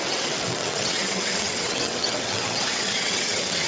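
Busy exhibition-hall din around an indoor track where 1:10 electric RC drift cars run. A few high-pitched whines rise and fall as the cars speed up and slow, about a second in and again near the end.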